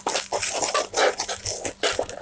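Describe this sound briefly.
Hands picking and tearing at a sealed bath bomb box: a run of irregular small crackles and clicks.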